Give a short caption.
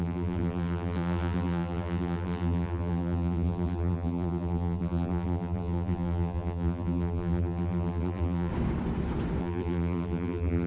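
A steady low mechanical drone with a constant hum running through it.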